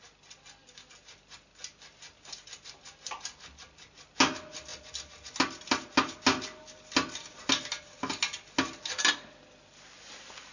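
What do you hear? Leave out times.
Metal clinking, clicking and rattling of hand tools and the stainless exhaust pipe as the exhaust is worked loose at the footrest plate of a Yamaha FZS1000. The clinks come in dense clusters.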